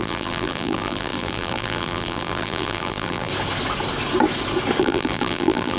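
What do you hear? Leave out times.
Small clicks and scraping ticks of a screwdriver turning a small screw that fixes a metal camera bracket.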